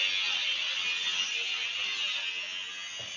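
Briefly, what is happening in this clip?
A small electric motor running steadily with a high-pitched whine.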